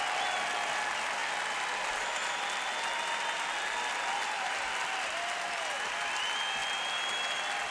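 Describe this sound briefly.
Auditorium audience applauding, with cheering voices rising above the clapping.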